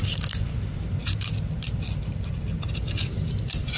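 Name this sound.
trading cards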